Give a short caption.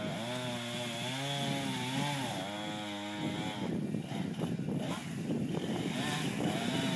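Gas chainsaw running under load as it cuts into an oak trunk, its engine pitch repeatedly dipping and rising as the chain bites.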